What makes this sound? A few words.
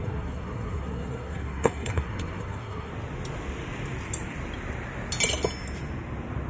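hand tools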